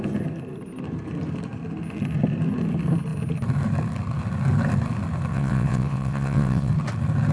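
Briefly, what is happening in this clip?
Hand-turned stone quern grinding rice.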